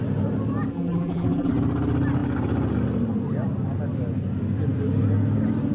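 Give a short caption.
Demolition derby cars' engines running steadily at low speed, with voices of people around the arena mixed in.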